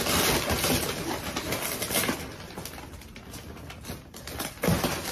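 Paper and cardboard rustling as packing material is handled inside a shipping box. The rustling dies down about halfway through, and a single sharp knock comes about four and a half seconds in.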